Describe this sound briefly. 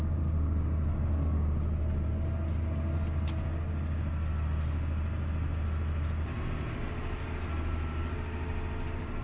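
John Deere 8310 tractor's diesel engine running steadily, a strong low hum, as the tractor pulls a box scraper through snow.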